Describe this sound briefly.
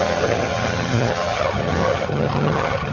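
Two-stroke chainsaw running at high revs in a chainsaw mill, ripping a log lengthwise into planks.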